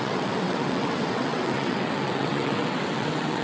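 Steady hum and rushing noise of a São Paulo Metro train standing at the platform, with faint steady tones running under it.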